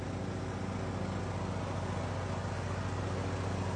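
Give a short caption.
John Deere riding lawn tractor engine running steadily.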